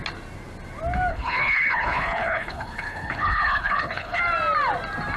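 A single sharp crack of a softball bat hitting the ball, then from about a second in many voices shouting and cheering at once.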